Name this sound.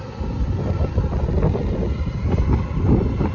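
wheel loader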